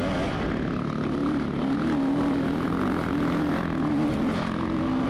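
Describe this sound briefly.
Enduro dirt bike engine heard from the rider's own bike, running continuously with its pitch rising and falling under throttle over rough trail.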